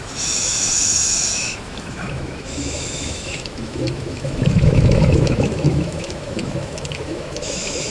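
Scuba regulator breathing heard underwater: three hissing inhalations through the demand valve, with a low rumble of exhaled bubbles about four and a half seconds in.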